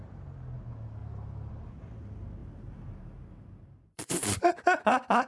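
A low, steady car engine hum for about four seconds, then a man laughing loudly in quick repeated breaths.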